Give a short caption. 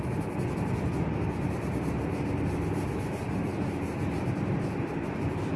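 Graphite pencil scratching and rubbing continuously on drawing paper as a portrait is shaded, over a faint low hum.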